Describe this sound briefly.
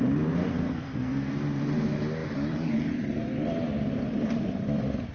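Several enduro dirt bikes riding past one after another, their engines revving up and dropping back repeatedly as the riders work the throttle.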